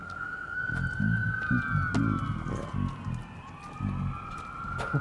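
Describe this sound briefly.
An emergency vehicle siren wailing, its pitch rising and falling slowly in three long cycles.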